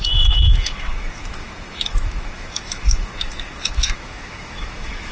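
Computer keyboard typing: several short runs of light key clicks with pauses between them.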